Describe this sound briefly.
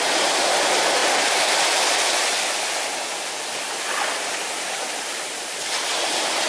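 Small ocean waves breaking close by on a sandy beach, foam hissing as the water washes up and drains back over the sand.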